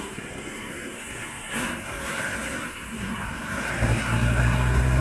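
Engine of a lifted 4x4 pickup on large mud tyres running as it drives through shallow water, with a short sharp burst about two seconds in. About four seconds in the engine grows much louder and deeper under load as the truck climbs out of the water onto the bank.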